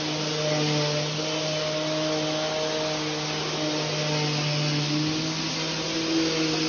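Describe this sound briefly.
A motor-driven machine running continuously, a steady hum over a high hiss.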